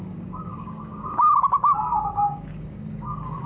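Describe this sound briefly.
Zebra dove (perkutut) cooing.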